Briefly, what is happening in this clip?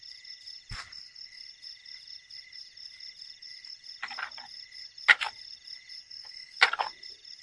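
Steady night chorus of crickets and other insects, several overlapping trills, some of them pulsing. Over it come irregular sharp clinks and scrapes of a utensil in a metal pan of instant noodles on a campfire.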